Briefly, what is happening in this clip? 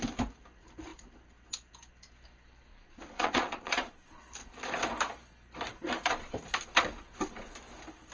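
A cardboard shipping box being opened, with light scratches and clicks as the tape is worked open.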